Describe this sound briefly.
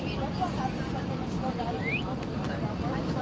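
Steady cabin rumble of an Airbus A319-100 airliner on final approach, heard from inside at a rear window seat: engine and airflow noise. Passengers chatter loudly over it throughout.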